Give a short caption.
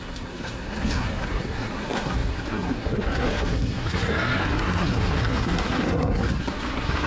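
Mountain bike riding down a leaf-covered dirt singletrack: steady tyre noise on dirt and dry leaves mixed with wind on the microphone, and short knocks and rattles from the bike over bumps.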